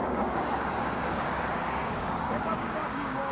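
Steady outdoor background noise, a dense low rumbling hiss that begins abruptly, with faint distant voices in the last second.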